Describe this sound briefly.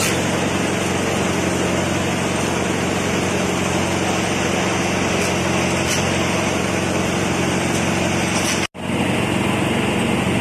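A motor or small engine running steadily with a constant hum.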